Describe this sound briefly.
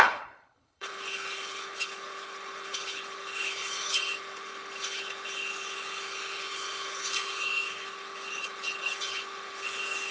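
Two loud knocks as boards are set down.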